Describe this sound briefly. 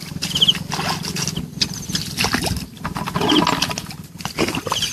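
Feet wading through shallow muddy paddy water: irregular splashing, sloshing and squelching of mud, with a few short high chirps now and then.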